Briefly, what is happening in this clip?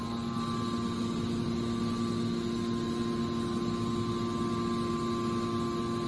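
Hydraulic power unit of a scrap iron baler running: the electric motor and hydraulic pump give a steady hum with a whine of several held tones on top.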